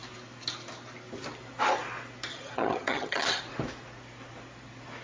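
Short scrapes and clicks of a small hand file on a plastic servo horn, shaving it down because it is slightly too long, with sharper knocks around the middle as the file and acrylic parts are handled on a tabletop.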